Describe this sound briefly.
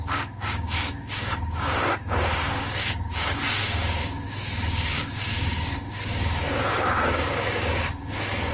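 An airbrush spraying black paint with a hiss of air that comes in many short bursts as the trigger is worked on and off, over a low, rhythmically pulsing hum.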